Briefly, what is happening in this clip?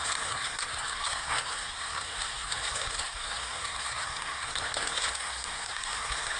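Snails and greens sizzling as they stir-fry in a pan, with a steady hiss.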